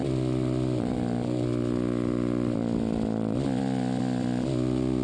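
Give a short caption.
Racing minibike engine heard from on board at full race pace, its pitch climbing and dropping again and again as the throttle is opened out of corners and closed into them.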